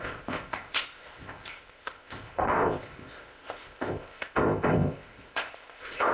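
Old wooden floorboards knocking and scraping against each other as they are lifted off a stack, a string of sharp clatters with the loudest about two and a half seconds in and just before the end.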